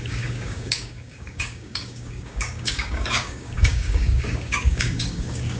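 Metal chopsticks clicking and tapping against plates and bowls as food is picked up: a dozen or so light, sharp clicks at uneven intervals, over a low steady hum.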